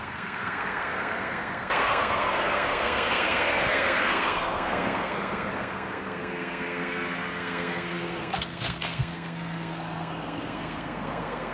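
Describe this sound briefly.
Road traffic: a car passes.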